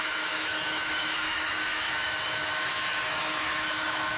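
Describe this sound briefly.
Jet airliner engines: a broad roar that slowly fades.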